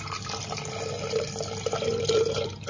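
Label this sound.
pouring liquid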